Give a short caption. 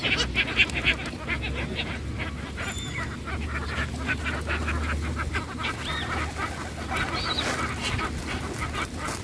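A crowd of gulls and ducks calling continuously over food thrown onto the water, with splashing and wing flaps as they jostle for it.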